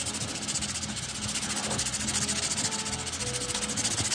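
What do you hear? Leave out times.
Hand nail file being worked briskly back and forth against plastic nail tips, a dense run of quick scratchy strokes broken by a few short pauses.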